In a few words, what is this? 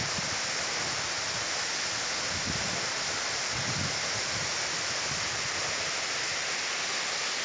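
waterfall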